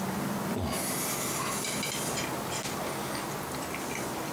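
A man chewing a mouthful of food, with a breath out through the nose about a second in and a few small mouth clicks over the next two seconds.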